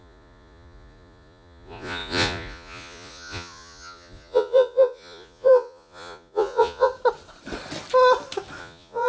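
A brief clatter about one and a half seconds in, then a person laughing hard in a string of short bursts through the second half.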